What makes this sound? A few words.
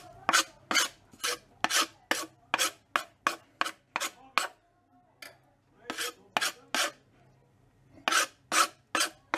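cutting board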